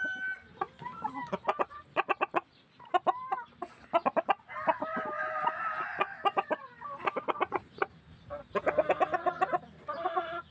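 Chickens clucking in quick short calls, with a longer drawn-out call of about two seconds near the middle and another run of calls near the end.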